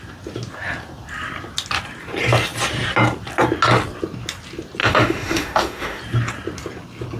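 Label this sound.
cutlery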